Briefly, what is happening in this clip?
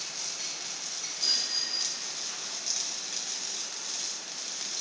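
Steady workshop machinery noise with scattered short metallic clinks and knocks.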